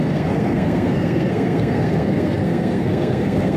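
Steady road and tyre noise inside a car moving at speed, heavy and low.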